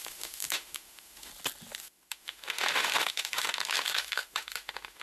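Crab legs being snapped and cracked in gloved hands, a few sharp separate cracks, recorded as Foley for a monster's footsteps. After a short break, a bunch of celery stalks is twisted, giving a dense run of crunching and crackling, Foley for a monster's ear opening.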